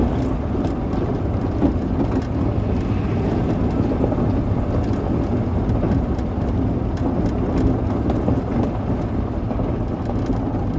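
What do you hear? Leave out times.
Yamaha golf cart driving along a gravel lane: a steady running noise with the tyres crunching and crackling over loose gravel.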